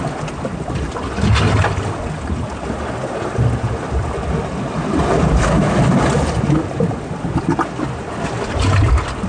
Unnamed Road, Kandanos Selinos, Greece - Mild waves on rocky beach